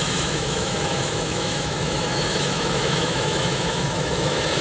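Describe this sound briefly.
Airbus H145 helicopter on the ground with its twin turboshaft engines running and its five-blade main rotor turning.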